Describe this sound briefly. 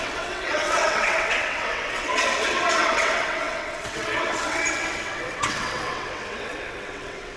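Basketball game in a gym hall.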